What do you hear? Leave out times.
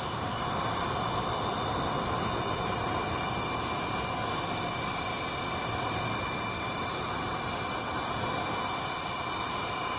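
Antonov An-124 Ruslan's four D-18T turbofan engines running at taxi power: a steady, loud rush of jet noise with several high, unwavering whining tones on top.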